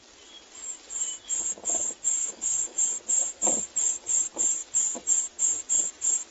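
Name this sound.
cricket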